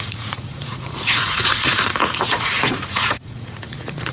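Page of a picture book being turned by hand: paper rustling and sliding for about two seconds, starting about a second in, over a steady low hum.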